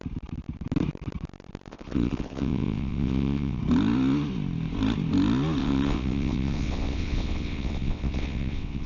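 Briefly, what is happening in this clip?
Dirt bike engine running hard while ridden, the pitch climbing and falling several times as the rider works the throttle, heard from the rider's helmet camera with a steady rush of wind and road noise underneath.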